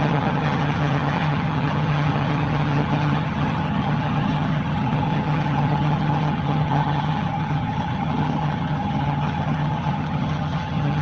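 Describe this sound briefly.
Audi A6 4.2's V8 engine idling steadily, a low even exhaust note with no revving.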